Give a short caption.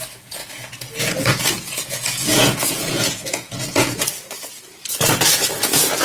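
Hands handling unboxing items.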